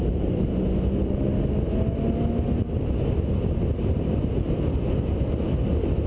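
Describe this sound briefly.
2016 Porsche Boxster Spyder driving at speed, heard from a camera on its front bonnet: a steady, muffled low rumble of wind and road noise.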